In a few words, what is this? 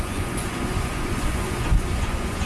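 room hum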